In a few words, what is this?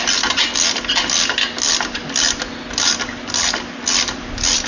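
ratchet wrench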